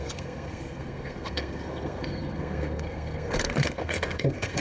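A bowfin flopping on the dock's deck boards, a quick cluster of loud slaps and knocks about three seconds in, then a few more scattered knocks.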